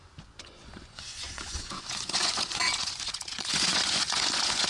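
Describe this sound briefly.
Plastic packaging crinkling and rustling as it is handled close to the microphone.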